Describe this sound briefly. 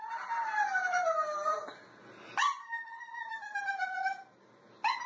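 Small wet dog howling.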